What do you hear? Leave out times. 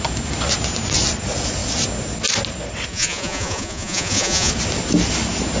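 A few faint clicks and light handling noises from hands working a laptop.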